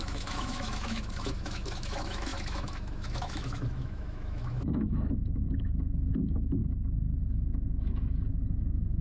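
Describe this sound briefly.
Engine running steadily under a rushing wind-and-water noise, in several short clips joined by abrupt cuts.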